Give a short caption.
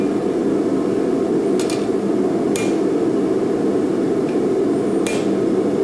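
Hammer blows on a hot forged knife blade resting on the anvil: about five spaced single strikes, one a quick double tap, each with a short metallic ring, as the blade is straightened and shaped. A steady low rushing noise runs underneath.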